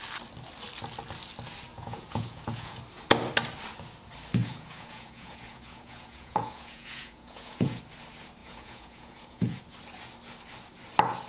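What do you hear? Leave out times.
Hands mixing raw minced pork momo filling in a steel bowl: wet squishing and stirring.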